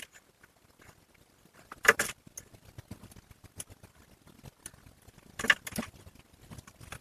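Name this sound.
scissors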